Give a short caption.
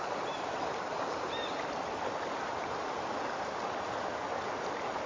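Steady rushing of flowing stream water feeding a waterfall.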